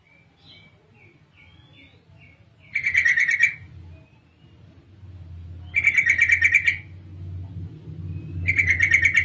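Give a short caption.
Female yellow-vented bulbul calling.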